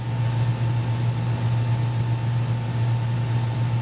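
Mooney M20K's engine and propeller droning steadily in flight, heard from inside the cockpit as an even low hum with faint steady higher tones.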